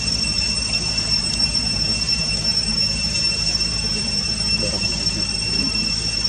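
Steady high-pitched insect drone over a low rumbling background.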